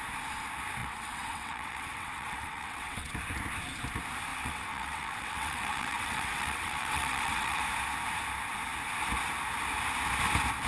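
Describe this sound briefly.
Wind rushing over a bike-mounted GoPro HD Hero 2 camera, mixed with mountain-bike tyres rolling on a gravel track, growing steadily louder as the ride goes on. Scattered sharp knocks from the bike jolting over bumps.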